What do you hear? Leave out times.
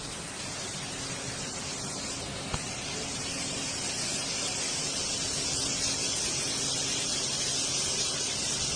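Heavy rain pouring down.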